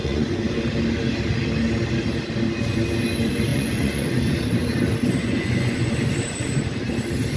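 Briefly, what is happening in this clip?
CSX mixed freight train rolling past.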